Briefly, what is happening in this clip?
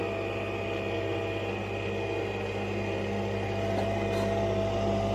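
Nespresso Vertuo Pop capsule machine brewing a Gran Lungo: its capsule-spinning motor and pump give a steady, loud whirring hum with several steady tones.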